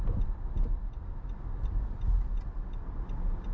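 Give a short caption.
Car driving, heard from inside the cabin: a steady low road and engine rumble.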